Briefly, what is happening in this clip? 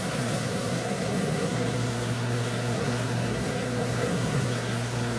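A motor running steadily.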